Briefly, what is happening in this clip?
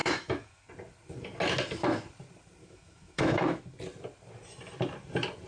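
Screwdriver turning the screw that holds the crank on top of an 1890s cast-iron coffee grinder, with the crank and shaft shifting against the iron body: irregular short clusters of metallic clicks and scrapes with quiet gaps between them.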